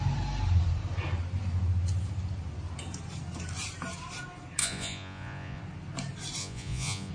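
A steel spoon stirs milk in a stainless steel pot, scraping and clinking against the pot's sides and bottom from about three seconds in. A low hum runs through the first two seconds or so, then fades.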